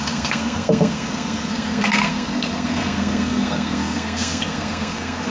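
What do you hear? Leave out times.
Steady low background hum with a few scattered clicks and light knocks.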